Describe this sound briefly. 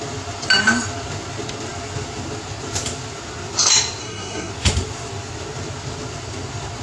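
A small nonstick frying pan clinking and knocking against the metal pan support of a gas hob burner: three separate knocks, the last one dull and low.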